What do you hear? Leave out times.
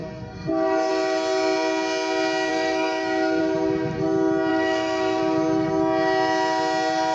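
Diesel locomotive's multi-note air horn sounding for the grade crossing as the train approaches.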